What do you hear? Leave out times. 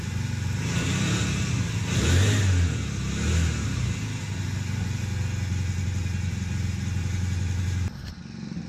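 Small 60cc four-stroke 144F outboard engine (4 HP) running steadily at idle.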